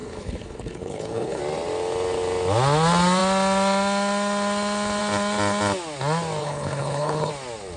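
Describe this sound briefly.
Two-stroke chainsaw bucking dry elm logs: three long cuts at full throttle, each ending with the engine winding down to idle. Short blips of throttle come between the cuts.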